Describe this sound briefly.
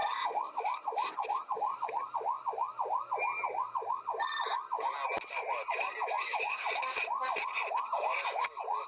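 Fire engine siren yelping.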